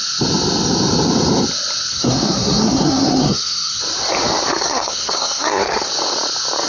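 Two long puffs of breath blown into a smoky campfire of damp wood, each lasting about a second with a short pause between. From about three and a half seconds in, the fire crackles and snaps with sharp irregular pops.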